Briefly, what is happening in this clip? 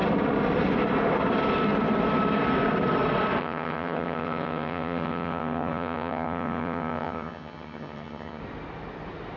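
Mil Mi-28 attack helicopter flying close past.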